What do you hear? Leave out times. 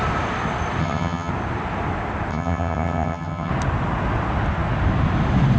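High-speed ICE trains passing at speed on a high-speed line.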